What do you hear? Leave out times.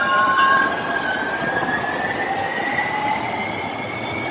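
Light rail train pulling away from the platform and accelerating.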